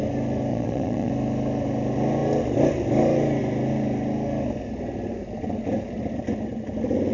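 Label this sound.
ATV engine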